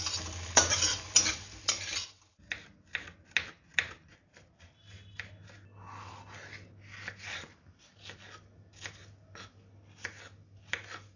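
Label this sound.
chopping knife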